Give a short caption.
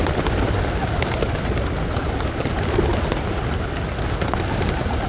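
A large flock of pigeons cooing and grunting continuously.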